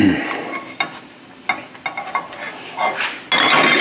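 Potato pancakes being turned in hot oil in a nonstick skillet with a plastic spatula. A pancake slaps down at the start and sizzles, the spatula taps lightly on the pan a few times, and near the end there is a loud half-second scrape as the skillet is lifted off the gas burner's grate.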